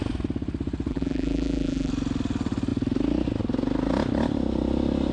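Loud sport-quad engine running under throttle, the exhaust note swelling a little in pitch now and then.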